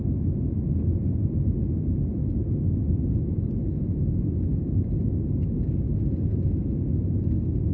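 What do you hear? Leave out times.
Airliner cabin noise during the climb after takeoff: a steady, loud, low rumble of the jet engines and rushing air, heard from inside the cabin.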